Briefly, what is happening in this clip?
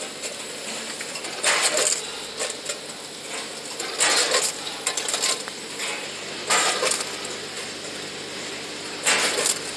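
Multihead weighing and packing machine cycling, with batches of plastic parts clattering against its stainless-steel hoppers and chute.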